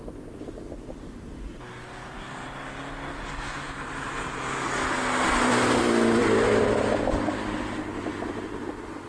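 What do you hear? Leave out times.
Subaru BRZ's flat-four engine running through a Nameless Performance catback exhaust, accelerating through the gears, with the revs climbing and dropping back at each upshift.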